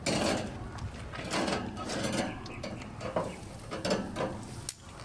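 Dishes and utensils clinking and clattering in irregular bursts, with a sharp click about four and a half seconds in.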